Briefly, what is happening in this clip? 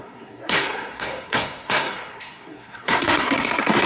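Paintball markers firing: scattered single shots and short strings.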